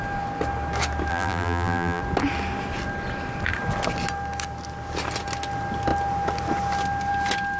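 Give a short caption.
Toyota Celica's door-open warning buzzer sounding one steady tone while keys jangle, with scattered clicks and knocks.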